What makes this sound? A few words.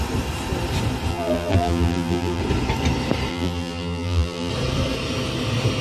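steam locomotive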